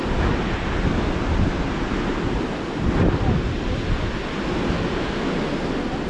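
Surf breaking and washing on a sandy beach, with wind buffeting the microphone in a steady low rumble.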